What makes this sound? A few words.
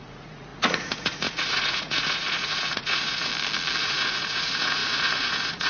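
MIG welder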